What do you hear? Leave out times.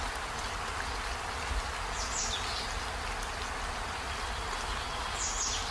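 Steady hissing background noise.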